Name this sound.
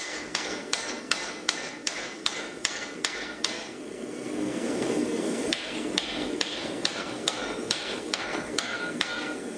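hammer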